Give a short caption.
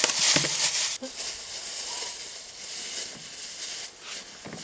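Water running from a tap in two spells.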